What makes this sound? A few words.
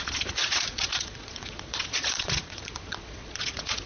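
cat scratching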